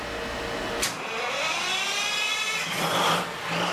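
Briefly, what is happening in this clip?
Turbocharged Caterpillar marine diesel main engine being started after its aftercooler was cleaned and refitted.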